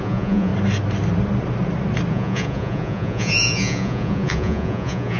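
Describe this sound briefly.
Heavier-weight paper being folded and creased by hand.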